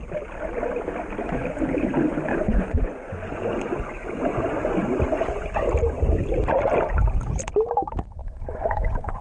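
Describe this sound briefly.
Muffled sea water gurgling and sloshing.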